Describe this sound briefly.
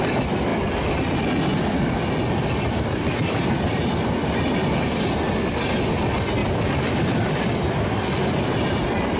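A diesel-hauled passenger train passes close by at speed.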